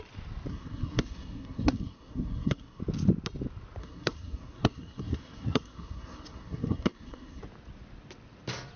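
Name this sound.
basketball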